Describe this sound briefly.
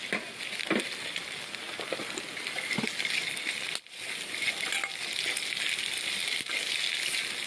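Pork slices sizzling hard in a wok over a wood fire.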